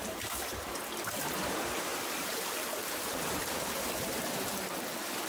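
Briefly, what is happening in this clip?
Fast, silty Copper River water rushing steadily and churning around a wooden fish wheel, with water spilling off its frame.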